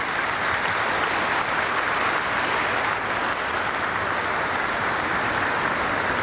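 Audience applauding, the clapping swelling in right at the start and then holding steady.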